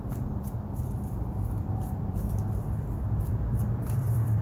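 A deck of tarot cards being shuffled by hand, giving soft, irregular clicks and flicks over a steady low hum.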